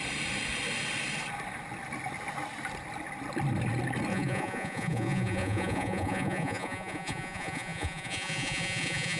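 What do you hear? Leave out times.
Scuba breathing through a regulator underwater.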